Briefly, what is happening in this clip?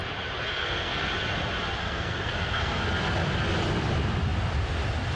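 Jet airliner turbofan engines at takeoff thrust: a Boeing 737 climbing away with a steady rumble and hiss.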